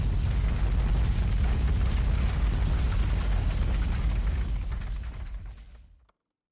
Sound effects > Other
war zone after strike cracklings